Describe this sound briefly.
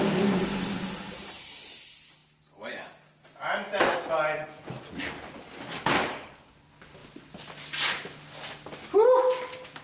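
Saab V4 engine running on starting fluid sprayed into its carburettor, with a quick, uneven pulsing.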